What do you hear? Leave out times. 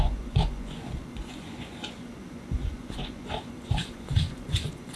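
Silicone spatula mixing flour into soft creamed butter in a glass bowl: irregular soft scrapes and light taps of the spatula against the glass, with a few dull thumps.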